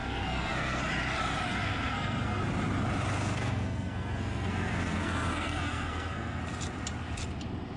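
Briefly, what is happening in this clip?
A road vehicle passing close by on the highway.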